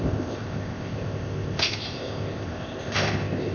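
Two sharp clacks of ball hockey play, stick and ball striking, about one and a half seconds in and again about a second and a half later. The first has a brief metallic ring. A steady low rumble runs underneath.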